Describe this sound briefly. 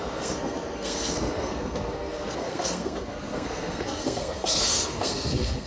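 A train passing close by: a steady rumble and rattle of wheels on the rails, with a few brief bursts of high hiss.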